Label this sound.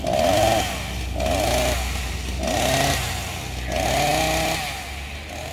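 chainsaw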